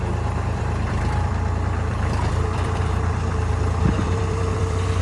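Sonalika 35 DI RX tractor's diesel engine running steadily while the hydraulic tipping trailer lifts and dumps its soil. A faint steady whine joins about halfway through, and there is a single sharp knock about four seconds in.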